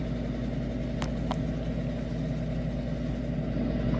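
A cat purring steadily, with two light clicks just over a second in.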